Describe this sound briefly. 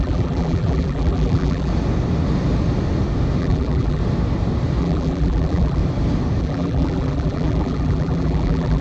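Steady low rumble of tyre and wind noise inside a car's cabin while it drives at motorway speed.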